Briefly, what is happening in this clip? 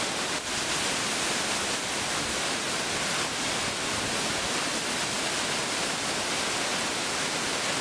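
Waterfall pouring down a rock face into its pool: a loud, steady rush of falling water.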